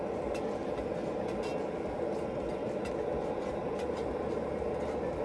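A metal ladle scrapes and clinks against the inside of a large steel kadai, with a few light ticks. Under it runs a steady rumbling roar, the loudest sound throughout, whose source is not identified.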